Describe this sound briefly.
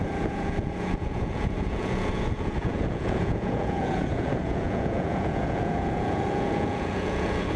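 Go-kart engine under load.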